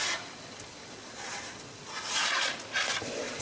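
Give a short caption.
White cardstock folded for a pop-up card rustling and rubbing as hands flex its folds.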